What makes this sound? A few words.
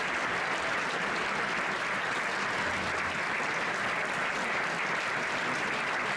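audience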